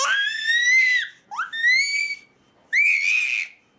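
A baby squealing with laughter: three high-pitched rising squeals of about a second each, with short pauses between.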